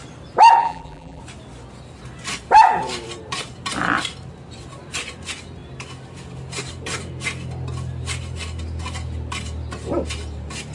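A dog barks loudly twice, about a second apart from the start and again two seconds later, then gives a softer bark. Between the barks come small scrapes and clicks of a gloved hand working cement into the cavities of hollow concrete blocks.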